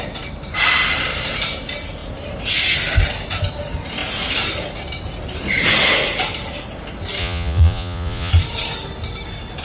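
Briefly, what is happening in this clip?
Lever-arm gym press machine clicking and clanking through slow repetitions, with a few short low thumps.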